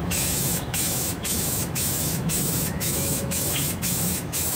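Aerosol spray can of primer hissing in short bursts, about two a second, as a coat of primer is sprayed on.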